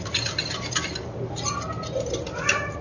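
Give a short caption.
Wire whisk beating thin maida batter in a terracotta bowl, rapid uneven clicks and scrapes of the wires against the clay.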